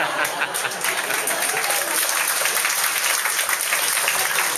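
Comedy club audience applauding a punchline: many hands clapping at once in a dense, steady patter.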